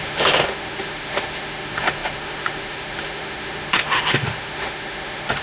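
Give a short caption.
A few scattered light clicks and knocks from a plastic Dell Inspiron laptop being turned over, opened and handled on a desk mat.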